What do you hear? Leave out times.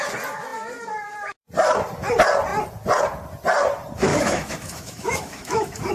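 Young hunting dog barking and yelping at wild boar held in a pen, a bay test of a hog dog.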